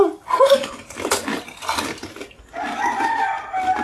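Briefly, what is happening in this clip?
A rooster crowing.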